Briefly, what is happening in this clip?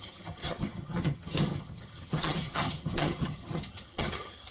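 Rummaging in a cupboard: items shifted and handled.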